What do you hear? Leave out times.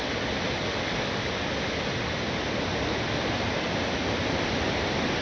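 A small river waterfall rushing steadily through a narrow rock chute: continuous loud whitewater noise, unchanging throughout.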